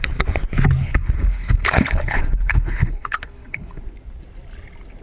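Knocks, handling noise and splashing as a handheld action camera is dipped into the sea. About three seconds in, the sound drops and turns muffled once the camera is underwater.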